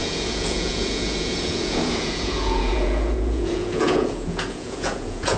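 Lift car travelling with a steady low hum that cuts off a little under three and a half seconds in as it stops, followed by a loud clunk and then a few light clicks.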